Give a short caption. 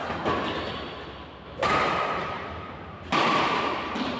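Badminton rackets striking a shuttlecock in a rally.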